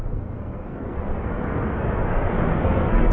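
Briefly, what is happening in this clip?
The four Rolls-Royce Trent 500 jet engines of an Airbus A340-600 running.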